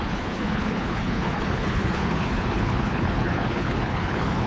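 Steady, low rumbling outdoor background noise, with no distinct events.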